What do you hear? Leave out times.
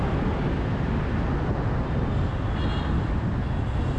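Busy road traffic, mostly motorbikes, as a steady low rumble.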